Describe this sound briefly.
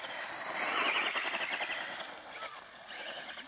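Tamiya Rising Fighter electric RC buggy driving on gravel: its motor whines and its tyres scrabble over the stones.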